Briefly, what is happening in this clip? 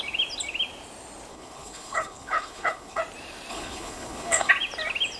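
Wild turkey gobbling repeatedly, in runs of quick rattling notes.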